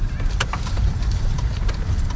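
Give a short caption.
Camper van driving slowly, a steady low engine and road rumble with scattered clicks and ticks throughout.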